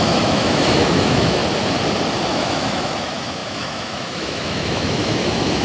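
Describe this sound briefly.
Small sea waves breaking on a sandy beach and washing around rocks.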